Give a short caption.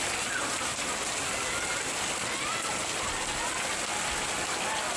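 Steady spatter and splash of a small waterfall's water falling onto a bather's head and the rocks below, with faint voices in the background.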